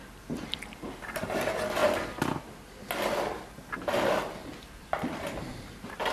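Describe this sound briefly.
A metal spoon scooping cooked rice out of an aluminium pot and onto an enamel plate.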